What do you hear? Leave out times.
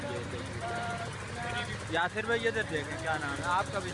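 A wooden passenger boat's engine running steadily under way, a continuous low drone, with men's voices over it at times.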